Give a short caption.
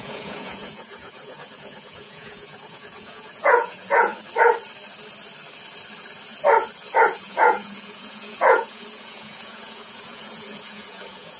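1950s Lionel locomotive's electric motor and gears running steadily on transformer power, its wheels spinning while the chassis is held on the track; the motor has just been cleaned, oiled and greased and runs well.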